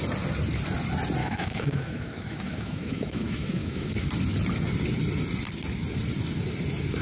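Wood campfire burning with a steady low rush, with scattered sharp crackles and pops from the burning wood, a few of them bunched together about one and a half seconds in.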